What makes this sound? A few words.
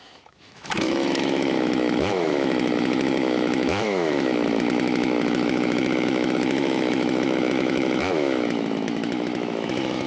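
chainsaw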